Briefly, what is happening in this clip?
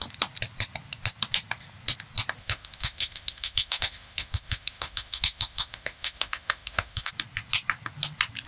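Unofficial Lego-compatible plastic bricks clicking and snapping together as a small model is assembled by hand.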